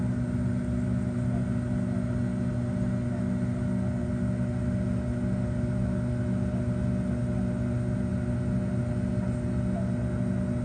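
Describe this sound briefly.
Pratt & Whitney JT8D turbofan engines of a McDonnell Douglas MD-88 at climb power, heard inside the rear cabin. The result is a steady, loud drone of jet and air noise with several held tones and a regular throb in its low hum.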